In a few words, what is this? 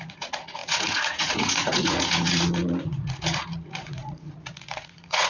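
seasoning sachet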